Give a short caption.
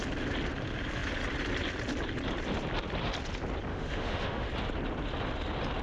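Wind buffeting the microphone over the continuous crunch and rumble of mountain bike tyres rolling on a gravel track.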